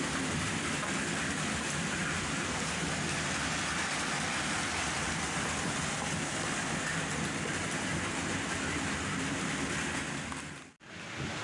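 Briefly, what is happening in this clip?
N-gauge model trains running on KATO sectional track: a steady whirring rush of wheels and motors on the rails.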